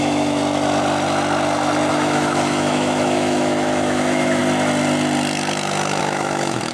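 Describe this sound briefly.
Polaris Scrambler 500 ATV's single-cylinder four-stroke engine held at high revs as the quad spins donuts through mud, its pitch wavering with the throttle.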